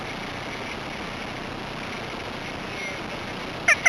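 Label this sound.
duck quack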